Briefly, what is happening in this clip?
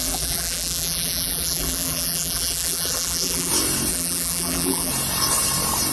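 Helicopter running on the ground: a steady turbine and rotor noise with a low hum, holding even throughout.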